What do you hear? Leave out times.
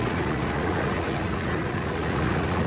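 Water-well drilling rig's engine running steadily with a low hum, while muddy water gushes and sprays out of the new borehole around the drill pipe: the well has struck water.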